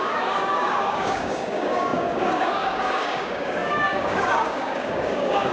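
Spectators in a large, echoing hall shouting and chattering at an amateur boxing bout, with a few dull thuds from the ring.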